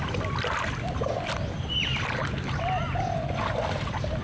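Shallow muddy water splashing in several separate splashes as hands dig and grope in the mud of a flooded rice field, with short wavering animal calls repeating in the background.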